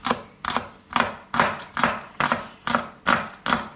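Chef's knife chopping green onion on a wooden cutting board: a steady run of sharp knife strikes, about two and a half a second.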